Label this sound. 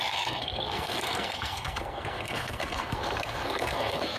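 toy vehicle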